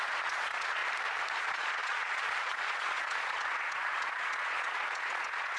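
Audience applauding: many hands clapping at once in a steady, loud ovation.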